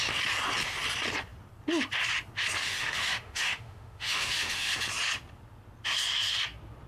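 Can of compressed air (air duster) sprayed in a series of hissing bursts, some brief and some over a second long, blowing dust out of a laptop's cooling fan.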